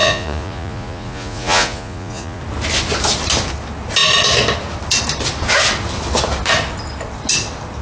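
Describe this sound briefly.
Steel socket and breaker bar clinking and clanking on a wheel's lug nuts as the nuts are broken loose one after another: scattered sharp metallic clicks and knocks.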